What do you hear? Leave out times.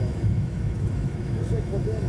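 Cabin noise of a Fokker 100 airliner taxiing: a steady low rumble of its jet engines and airframe, with passengers' voices talking in the background.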